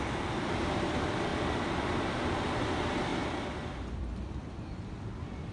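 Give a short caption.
Station platform din with a KiHa 261 diesel express train idling at the platform, as a loud, even hiss and rumble.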